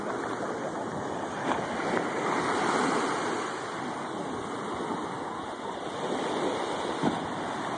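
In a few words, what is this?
ocean waves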